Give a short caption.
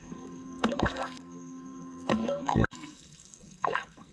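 Fish taking floating feed pellets at the water's surface: irregular splashy gulps and pops, about a dozen spread unevenly.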